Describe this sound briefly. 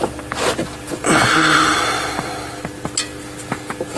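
Scattered light clicks and metallic taps of hand tools and parts being handled at a car's wheel hub.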